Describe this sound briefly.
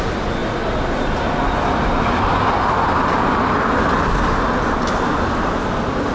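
City street ambience: a steady low rumble of traffic.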